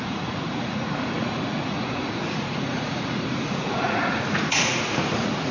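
Steady low room hum; about four and a half seconds in, a brief rustle and a single sharp click as the costumed person moves up close to the microphone.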